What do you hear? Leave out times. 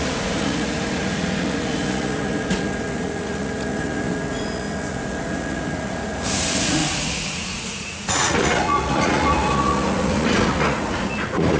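Tokyu 8500 series commuter car standing at a station.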